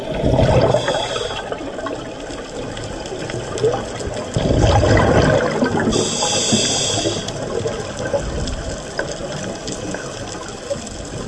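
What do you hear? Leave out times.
Scuba diver breathing through a regulator underwater.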